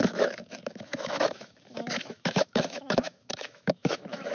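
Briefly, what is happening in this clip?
Trowel scraping and stirring through a wet sand-and-cement mortar mix against the sides of a plastic tub, in quick irregular strokes.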